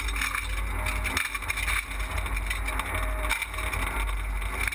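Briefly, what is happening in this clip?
Fiat Panda rally car flat out on gravel, heard from inside the cabin: engine and tyre noise with a strong low rumble and stones knocking against the underbody.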